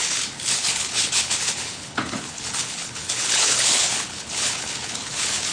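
Rustling and crinkling of wrapping as a pair of pillar candles is unwrapped by hand, in irregular bursts that are loudest about three and a half seconds in.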